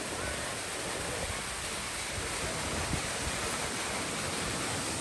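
Water pouring from a stone sculpture fountain and splashing into its base: a steady rushing hiss that grows slightly louder.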